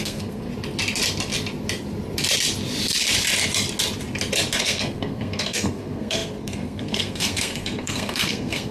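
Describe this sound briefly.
Large kitchen knife cutting through a slab of baked brownie on baking paper: irregular short crackles and scrapes as the blade presses through the crust and crinkles the paper beneath.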